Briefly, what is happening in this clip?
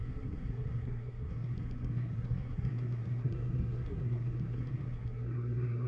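Samsung high-efficiency top-load washer spinning its drum, a steady low motor hum heard from inside the tub.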